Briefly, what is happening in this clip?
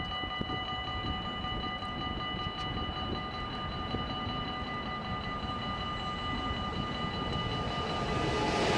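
Level-crossing warning bells ring steadily.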